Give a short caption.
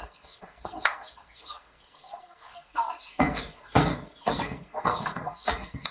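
Chickens clucking, mixed with rustling and a few sharp knocks.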